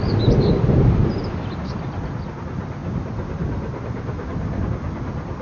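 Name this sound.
train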